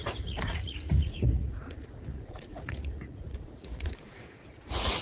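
People eating, with chewing and small clicks. Two sharp knocks come about a second in, and a rushing noise starts near the end.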